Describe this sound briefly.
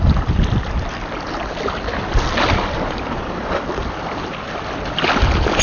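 Wind blowing on the microphone over the wash of sea waves.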